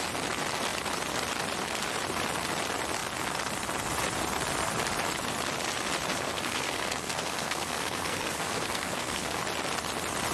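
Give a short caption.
Hirth F33 single-cylinder two-stroke engine and propeller of a MiniMax ultralight running steadily in level flight, heard through loud, steady wind noise on the microphone in the open cockpit.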